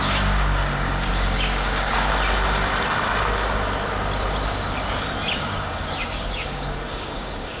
Sound effects > Vehicles
250427-15h36 Gergueil - Car in village
Subject : A car passing though the narrow streets of a village. Date YMD : 2025 04 27 15h36 Location : Gergueil France. Hardware : Zoom H5 stock XY capsule. Weather : Processing : Trimmed and Normalized in Audacity.
2025, car, H5, XY, Gergueil, 04, motor, Zoom, April, engine, Vehicle, Spring